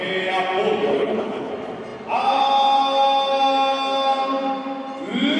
Puebla - Mexique
Puebla Arena
Une soirée Lucha Libre
ZOOM H6
Puebla, México, 23 November 2021